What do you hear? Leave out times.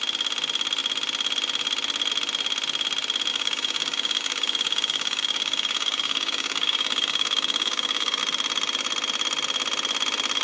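Fiat 500L engine running with its faulty A/C compressor making noise.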